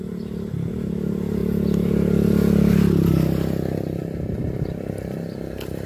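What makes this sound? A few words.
motorcycle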